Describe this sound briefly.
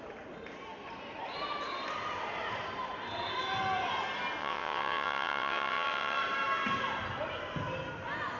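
Indoor volleyball gym sounds: overlapping voices and shouts echoing in a large hall, with ball bounces.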